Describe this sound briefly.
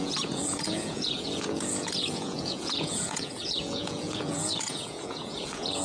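Air pump being worked by hand to inflate a punctured motorcycle tyre.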